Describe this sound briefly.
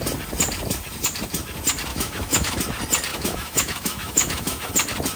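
Exhaust of the GWR Prairie tank No. 5552 working a train: a steady, even chuffing.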